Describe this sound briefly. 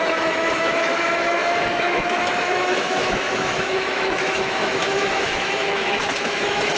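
Narrow-gauge electric tram running along its track, its motors whining in a slowly rising pitch as it gathers speed. The wheels click over the rail joints all the way through.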